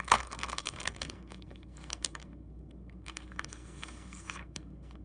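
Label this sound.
plastic bag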